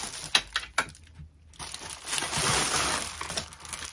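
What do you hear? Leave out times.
A parcel's packaging being cut and torn open with scissors, crinkling and crackling with small clicks as it is handled.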